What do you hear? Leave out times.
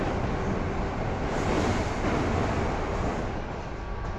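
Tobu 10030 series electric commuter train running, heard from inside the car over its line breaker: a steady rumble of wheels on rail with faint motor and field-chopper tones.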